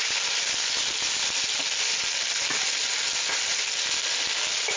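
Mushroom caps frying in hot oil in a cast-iron Dutch oven: a steady, loud sizzle with steam rising.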